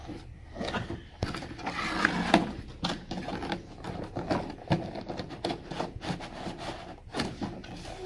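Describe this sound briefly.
Cardboard box being handled and opened by hand: irregular taps, scrapes and rustles of the flaps and packaging.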